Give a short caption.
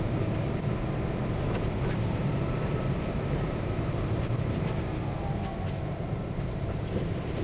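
Keihan 8000 series electric train running, heard from inside its front car: a steady rumble of wheels on rail with faint whining tones that drift slowly up and down in pitch, and an occasional click.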